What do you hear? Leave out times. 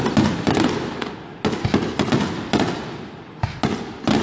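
Aerial fireworks finale: a dense, unbroken barrage of bursting shells and crackle.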